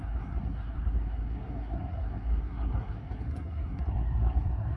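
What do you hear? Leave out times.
Steady low rumble of the Sunrise Express sleeper train heard from inside the carriage.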